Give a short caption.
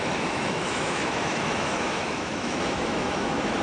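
Boeing 737-800's CFM56 jet engines running at idle, a loud steady rush with a high whine.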